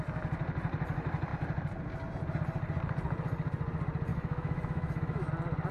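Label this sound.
motorcycle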